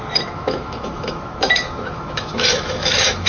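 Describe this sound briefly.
Metal clinking and scraping as the finned cylinder barrel of a Coleman 125 ATV engine is worked down over the head studs and onto the piston.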